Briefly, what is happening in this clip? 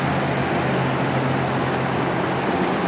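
Truckee River water running fast past the rocks, a steady rush.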